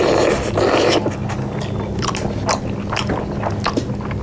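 People eating chicken with their hands, close to the microphone: two bites into chicken pieces in the first second, then a run of sharp mouth clicks and smacks while chewing.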